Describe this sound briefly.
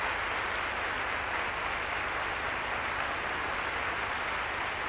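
Theatre audience applauding, a long steady ovation of many hands clapping that eases off only slightly.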